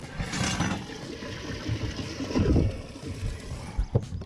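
Water sloshing and gurgling in a bass boat's livewell, with a louder splash-like slosh a little past halfway and two sharp knocks near the end.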